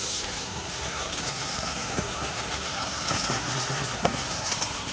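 Engine-driven air compressor running steadily with a pulsing low rumble, with a sharp knock right at the start and another about four seconds in.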